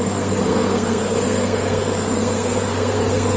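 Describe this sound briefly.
Honeybee swarm buzzing, a steady low hum of many wings.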